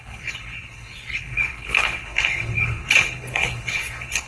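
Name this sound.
nail clipper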